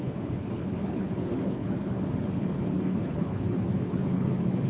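Steady low hum of room noise with no voices, holding level without a break.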